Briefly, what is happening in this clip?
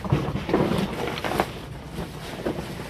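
Plastic bags and bubble wrap rustling and crinkling as boxed toy robots are unwrapped.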